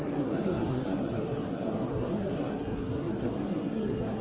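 Steady wind buffeting the camera microphone, over the rush of surf breaking on a sandy beach.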